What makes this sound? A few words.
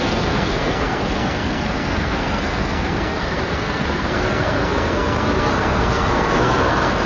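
traffic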